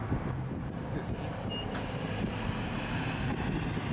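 Steady road-traffic noise: engine and tyre rumble from a vehicle such as a pickup truck driving past on the road.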